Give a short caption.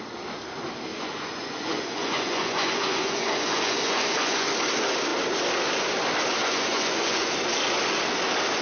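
R42 subway train built by St. Louis Car Co. pulling into an elevated station.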